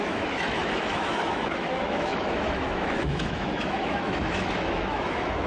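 Ice hockey arena ambience: a steady murmur of the crowd with skates on the ice, and now and then a sharp click of a stick or puck.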